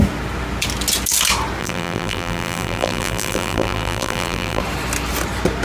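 Light clicks and rattles of a ring of plastic measuring spoons and a plastic spice jar being handled: a cluster of clicks about a second in, then scattered single clicks.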